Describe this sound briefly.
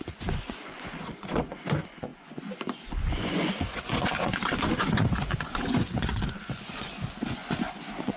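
Handling noise as a hunting dog is taken out of a car's boot on a leash.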